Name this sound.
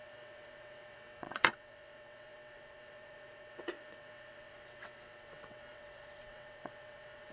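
spoon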